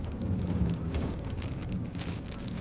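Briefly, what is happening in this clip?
Otokar Navigo T midibus idling at a stop: a steady low engine hum under scattered crackling clicks.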